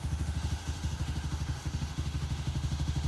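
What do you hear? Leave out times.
2018 Honda Super Cub 125's single-cylinder four-stroke engine running through an aftermarket Yoshimura carbon muffler, idling steadily.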